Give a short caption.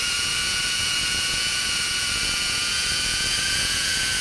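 FPV quadcopter's motors and propellers whining.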